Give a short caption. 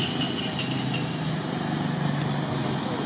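Steady outdoor background of distant road traffic with a faint murmur of voices, and a few faint brief clicks.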